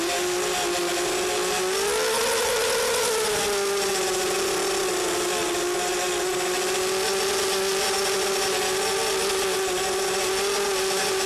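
ZMR250 racing quadcopter's Cobra 2208 2000 kV brushless motors and HQ 5045 propellers whining steadily in flight, the pitch rising briefly about two seconds in and settling back.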